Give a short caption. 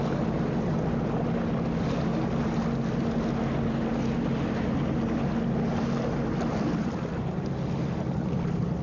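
Motorboat engine idling steadily, with water splashing against the hull and wind buffeting the microphone.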